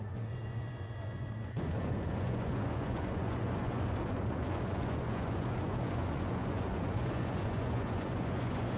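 Open-top Caterham Seven with a 1100 Honda Blackbird motorcycle engine driving at speed: a steady engine drone. About one and a half seconds in, a sudden jump to loud, distorted wind buffeting on the microphone, with the engine still running underneath.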